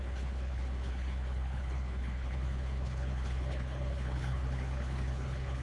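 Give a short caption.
Dump truck engine running steadily, a continuous low hum with no revving.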